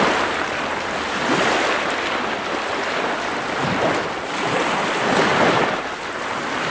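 Small waves of the River Thames lapping on a pebbly foreshore, washing in soft swells every second or so.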